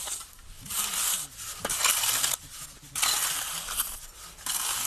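Long spirit level dragged across a sand bed as a screed, scraping and pushing loose sand in repeated strokes about once a second, levelling the sand under a concrete sub-slab.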